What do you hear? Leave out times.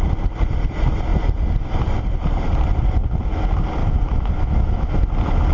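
Motorcycle engine running steadily at cruising speed, with wind rushing past the bike.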